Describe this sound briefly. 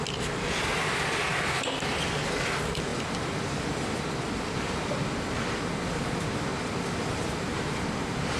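Steady mechanical hum.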